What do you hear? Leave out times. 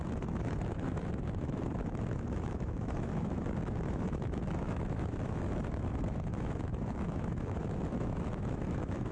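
Indian Springfield motorcycle being ridden at steady speed: a continuous rush of wind over the microphone mixed with road and engine drone, with no change in pace.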